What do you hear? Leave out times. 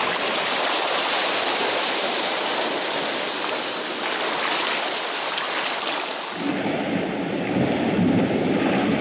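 Sea waves washing against shore rocks, with wind on the microphone.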